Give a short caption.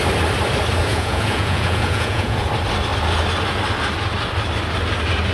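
Freight wagons loaded with steel coils rolling past, the wheels giving a steady rumble and clatter.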